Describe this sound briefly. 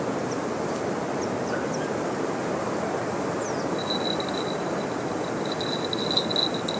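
Steady rushing outdoor background noise.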